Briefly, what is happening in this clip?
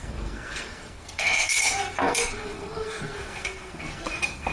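Ceramic mugs, a glass jar, plates and a spoon clinking and knocking together as a child stirs and moves dishes around on a counter: irregular clinks, some ringing briefly.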